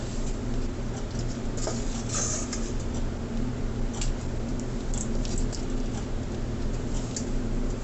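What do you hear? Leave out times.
Steady low hum of room tone, with faint scattered light clicks and scratches.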